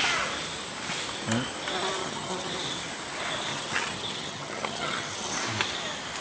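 Rainforest insects buzzing and droning steadily, with a few small clicks scattered through.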